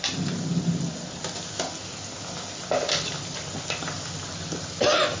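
Onions and tempering spices sizzling in oil in a kadai, with ground green coriander-chilli paste just added on top. A few light clicks come through the steady sizzle, and a louder knock about four and a half seconds in.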